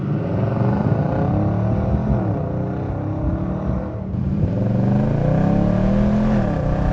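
Nissan Titan's 5.6-litre V8, fitted with a cold air intake, accelerating: the exhaust note rises in pitch, drops at an automatic upshift about two and a half seconds in, climbs again and drops at another upshift near the end.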